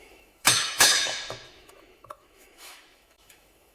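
Two quick hammer blows on a Polaris 700 engine, knocking the cylinder head loose, each with a short ringing tail; a light clink follows about a second later.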